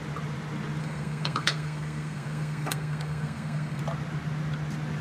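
A handful of light, sharp clicks as a motorcycle clutch lever is worked out of its perch after its pivot bolt is removed, over a steady low hum.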